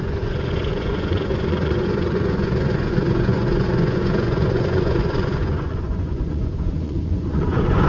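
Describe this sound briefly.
Automatic soft-touch car wash heard from inside the car: water spray and soapy foam pelting the windshield and cloth brushes working over the body, over a steady low rumble of the wash machinery.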